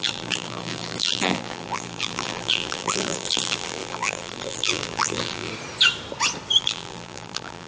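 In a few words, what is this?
monkey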